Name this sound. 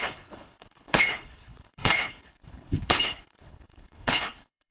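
gunshot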